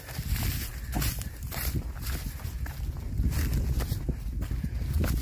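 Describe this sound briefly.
Footsteps crunching irregularly through dry fallen leaves on a rocky forest trail, over a low rumble on the microphone.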